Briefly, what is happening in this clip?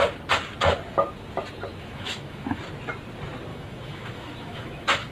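Wooden pestle pounding dry-roasted chillies into chilli powder in a clay mortar.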